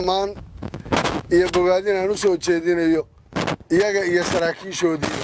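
A man shouting in short, high-pitched phrases through a handheld microphone, with sharp cracks in the gaps between phrases.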